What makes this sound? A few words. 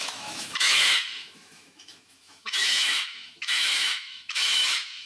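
cockatoo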